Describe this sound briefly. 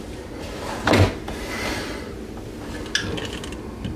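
Irregular metallic clinks, knocks and scraping as hand tools work an old steel electrical box loose from the wall.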